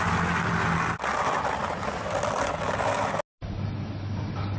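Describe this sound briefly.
Hard skateboard wheels rolling over rough asphalt as a small dog pushes the board, a steady rolling noise.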